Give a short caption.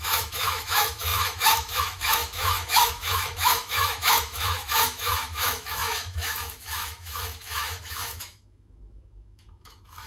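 Hand hacksaw cutting a brass strip clamped in a vise.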